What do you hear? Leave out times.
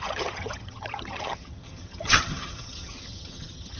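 Shallow water sloshing and lapping.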